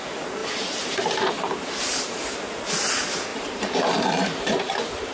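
Thin hinged metal windscreen panels rattling and clinking as they are handled and unfolded, in several short bursts with the loudest clatter a little past halfway.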